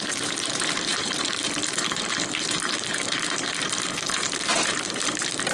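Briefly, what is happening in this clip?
Pork rind pellets frying in hot oil in a small saucepan: a steady crackling sizzle full of tiny pops. A few sharp clicks of metal tongs against the pan stand out.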